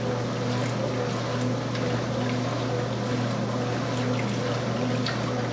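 Early-1980s Montgomery Ward top-load washing machine agitating a load in its wash cycle: a steady motor hum with a tone that pulses in a regular rhythm, over water sloshing in the tub.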